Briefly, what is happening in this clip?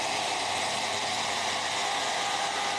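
Shaper Origin handheld CNC router running at full speed with a Keilverbinder dovetail cutter, milling a pocket into a sample board. The spindle noise is a steady, loud whirring hiss that holds level throughout.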